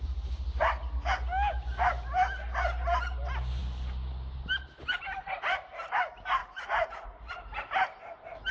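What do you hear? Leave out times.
Dogs barking and yipping over and over, in runs of short, high barks.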